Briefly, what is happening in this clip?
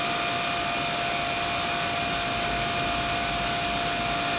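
Steady machine whir, even and unchanging, with several steady whining tones over it.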